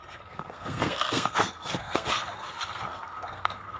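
Tractor engine running with a steady low drone, overlaid by irregular crackling and scraping knocks, loudest from about a second in.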